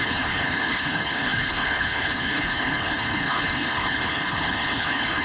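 Hyperbaric chamber air hissing steadily and loudly as the chamber is vented during ascent, the pressure being let down.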